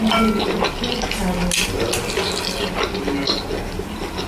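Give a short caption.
Fingers working soup and meat in a ceramic bowl: wet squishing.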